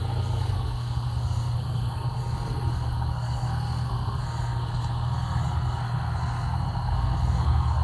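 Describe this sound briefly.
Evening outdoor ambience: a steady low rumble like distant road traffic.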